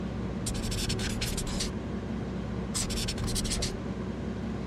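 A pen writing on a surface: two bursts of quick scratchy strokes, each about a second long, with a pause between them.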